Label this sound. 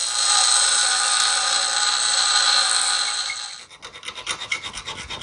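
bench grinder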